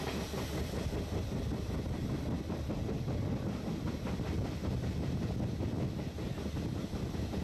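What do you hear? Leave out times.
Passenger carriage of the CT273 steam train running along the line, heard at an open window: a steady rumble of wheels on the rails with clickety-clack.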